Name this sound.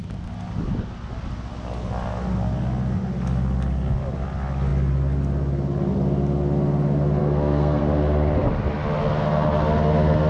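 engine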